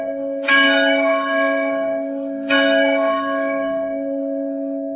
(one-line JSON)
{"title": "Chastre, Belgique - Villeroux bells", "date": "2011-03-13 16:35:00", "description": "The two bells of the small Villeroux church, ringed manually. We are two persons ringing. The first bell is extremely old and extremely poor.", "latitude": "50.60", "longitude": "4.61", "timezone": "Europe/Brussels"}